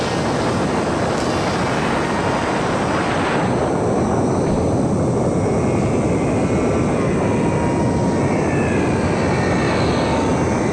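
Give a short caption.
Small homemade electric radio-control plane in flight: its motor and propeller whirring steadily under heavy wind rush.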